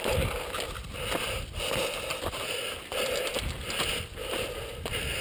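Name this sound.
breathing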